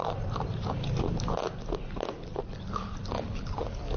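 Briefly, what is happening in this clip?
Close-up eating sounds.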